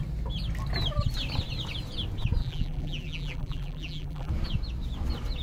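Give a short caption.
A flock of young chickens peeping without pause, many short falling chirps overlapping one another.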